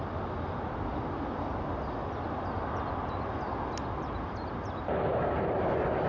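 Distant jet engines of an Airbus A320-family airliner taxiing, a steady even rush. About four and a half seconds in, the sound cuts abruptly to louder jet noise with a steady whine from a rear-engined regional jet on landing approach.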